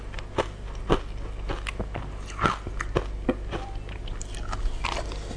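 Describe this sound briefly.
Close-up crunching and chewing of matcha-coated ice chunks: a dense, irregular run of sharp cracks as the frozen pieces break between the teeth.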